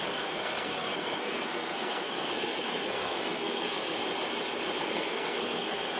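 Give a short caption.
Fameccanica FNL sanitary napkin production line running: a loud, steady machine noise of air rush and mechanical clatter, with a steady high whine.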